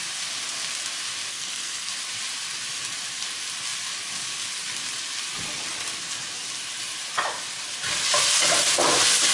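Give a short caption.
Chopped onions and garlic sizzling steadily in olive oil in a wok on medium heat.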